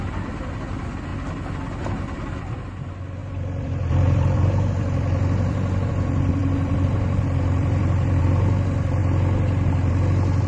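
Tractor diesel engine running steadily, then louder about three and a half seconds in, with a stronger low hum that holds to the end.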